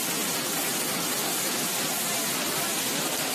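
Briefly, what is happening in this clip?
High-speed carton folder gluer running: a steady, dense rushing noise of its belts and rollers with a fast, fine rattle as fried-chips box blanks are carried through.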